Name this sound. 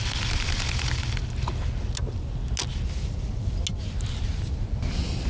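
fishing reel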